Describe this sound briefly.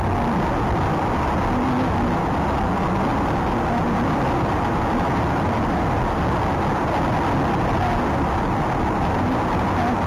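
Steady road and engine noise inside a car's cabin cruising at motorway speed, an even rumble of tyres and engine with no changes.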